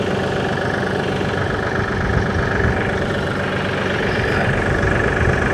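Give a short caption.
Kioti DK6010 SE compact tractor's diesel engine running steadily, warmed up, as the tractor backs slowly down the trailer ramps on its hydrostatic drive.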